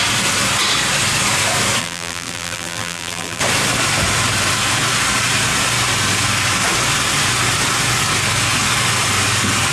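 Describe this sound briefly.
Irregular sharp knocks from a knife and metal rod working on a whole bluefin tuna carcass on a wooden board.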